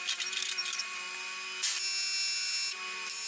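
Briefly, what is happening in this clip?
AC TIG welding arc on an aluminium plate while a hole is filled with filler rod.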